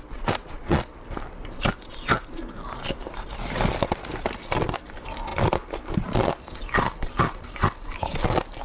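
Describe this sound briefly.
Ice being bitten and crunched between the teeth, close to a clip-on microphone.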